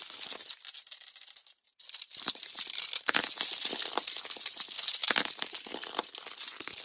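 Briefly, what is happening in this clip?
Edge banding being peeled off particleboard by a tensile tester: a continuous crackling tear full of small snaps as the PUR hot-melt glue bond gives way and strings.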